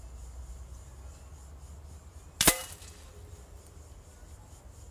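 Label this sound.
pellet impact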